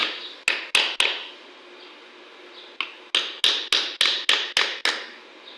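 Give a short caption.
A hammer beating on a wooden handle set against the black ABS sensor cap of a wheel hub bearing, driving the new sensor into the hub.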